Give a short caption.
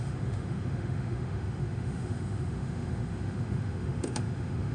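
Steady mechanical hum with a faint steady tone, like a kitchen fan running. Over it come a handful of short clinks of a metal ladle against a steel pot and a bowl as noodle soup is served out.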